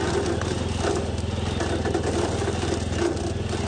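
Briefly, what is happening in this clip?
Walk-behind power tiller engine running steadily under load while its attached rotary cutter blade chops through standing corn stalks, a crunching noise over the engine.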